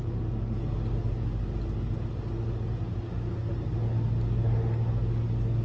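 Steady low mechanical hum, a little louder from about halfway through.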